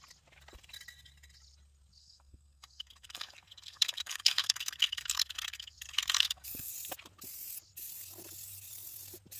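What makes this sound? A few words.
spray can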